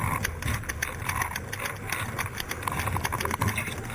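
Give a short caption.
Wind buffeting the onboard camera's microphone and water rushing past the hull of a fast-sailing 18ft skiff, a loud, uneven rumble with splashes.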